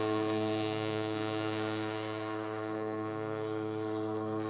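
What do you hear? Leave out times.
Ship's horn sounding one long, steady, deep blast, held without a break, as the ship leaves port.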